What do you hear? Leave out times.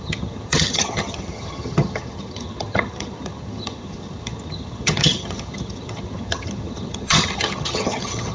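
Irregular clicks and knocks of hard plastic prop-rifle parts being handled and test-fitted by hand.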